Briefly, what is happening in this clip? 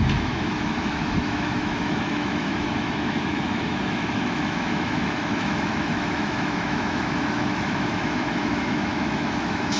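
Front-loading garbage truck pulling up and running at the curb with a steady engine hum.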